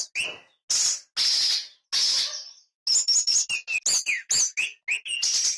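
Male brown-chested jungle flycatcher (sikatan rimba dada coklat) singing loudly: a rapid string of short whistled notes with quick high up-and-down slurs and downward-sliding notes, broken by a few harsh, raspy notes in the first half.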